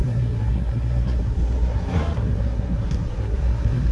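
Steady low engine and road rumble inside a long-haul truck's cab while driving on a snow-packed highway, with a brief swell of noise about two seconds in.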